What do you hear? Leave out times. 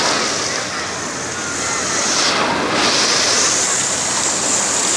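Small waves breaking and washing up on a sandy beach, swelling and easing, with faint voices of bathers in the background.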